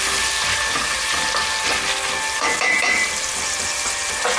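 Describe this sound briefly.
Chopped bacon sizzling in a pot as its fat renders.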